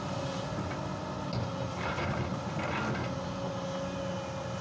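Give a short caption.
Hyundai hydraulic excavator's diesel engine running steadily, its tone shifting up and down as the hydraulics work the arm and bucket. A few loud clattering knocks stand out.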